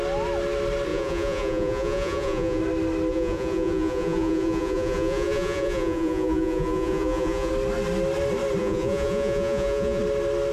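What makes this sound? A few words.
steam whistle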